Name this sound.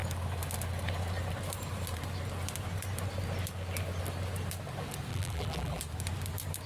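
cooking fire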